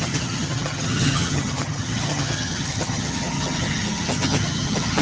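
Motorcycle engine running steadily as a low drone, without revving.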